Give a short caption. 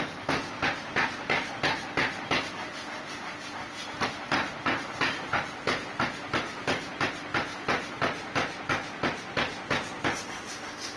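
Mechanical power hammer forging a hot Damascus steel billet.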